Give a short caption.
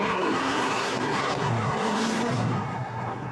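BMW E46 drift cars sliding: engines revving up and down hard over and over, with tyres screeching in long slides.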